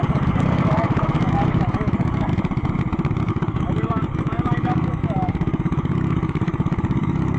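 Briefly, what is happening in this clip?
Small single-cylinder go-kart engines running steadily through open header exhausts: a ported 5 hp Briggs & Stratton and a 6 hp Tecumseh.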